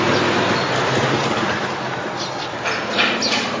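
Steady outdoor background noise, with a few short bird chirps in the second half.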